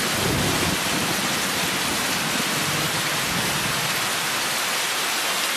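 Heavy rain falling steadily on forest, an even hiss, with a low rumble that swells in the first second and then fades back.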